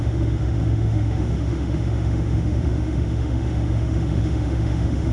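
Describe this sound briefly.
John Deere 1075 Hydro/4 combine harvester working through wheat: a steady, loud diesel engine and threshing machinery.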